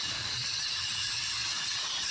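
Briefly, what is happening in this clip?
Corded angle grinder cutting into the steel casing of an air-conditioner electric motor: a loud, steady whine whose pitch wavers as the disc bites, broken by a few short pauses.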